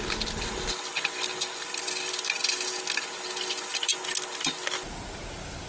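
A few faint, sharp metallic clicks and taps as a small three-jaw lathe chuck is handled and taken off the spindle: one click about halfway through, then three more in quick succession a little later.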